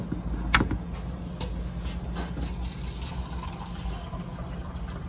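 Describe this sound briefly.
Water running into a cup, over a steady low hum.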